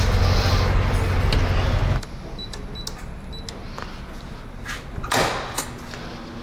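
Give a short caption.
A sequence of getting-ready sounds.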